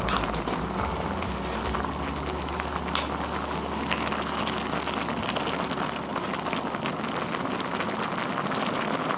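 Broth and rice boiling in an earthenware clay pot, a steady bubbling with scattered small pops and crackles.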